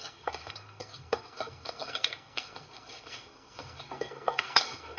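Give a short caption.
Metal spoon stirring a thick seasoning paste in a ceramic bowl, clinking and scraping against the bowl in irregular sharp clicks.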